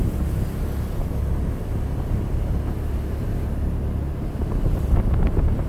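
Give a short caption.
Wind rushing over the microphone over the steady hum of a moving vehicle's engine and road noise.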